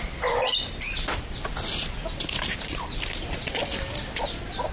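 Chickens clucking, fairly faint, with short high falling chirps among them and a single click about a second in.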